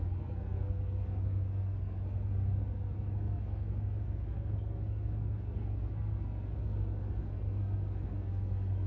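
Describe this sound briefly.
Bus engine and road noise heard from inside the passenger cabin.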